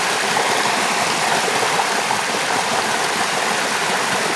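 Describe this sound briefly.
Muddy stream pouring over small cascades: a loud, steady rush of flowing water.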